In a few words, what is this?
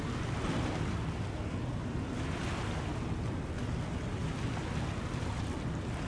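waves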